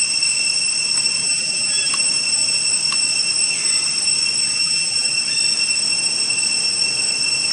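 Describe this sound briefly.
Forest insects, likely cicadas, droning as a steady high-pitched whine at an unchanging pitch.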